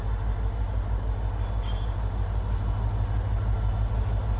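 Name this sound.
diesel locomotive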